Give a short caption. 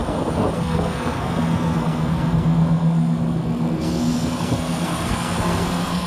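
Two coupled Class 170 Turbostar diesel multiple units departing, their underfloor diesel engines working hard, with the engine note stepping up in pitch as the train accelerates. Wheel and rail noise swells as the coaches pass close by.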